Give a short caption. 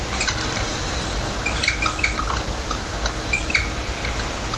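Felt-tip marker squeaking on a whiteboard in short irregular runs of high squeaks as it draws, over a steady low hum.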